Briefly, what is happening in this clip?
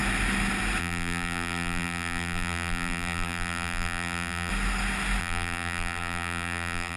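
Triumph Daytona 675R's three-cylinder engine running at steady cruising speed under heavy wind rush.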